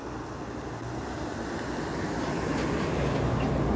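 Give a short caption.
Class B motorhome driving past on a paved campground road.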